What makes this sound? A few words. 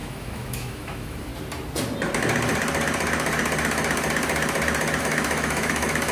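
injection pump test bench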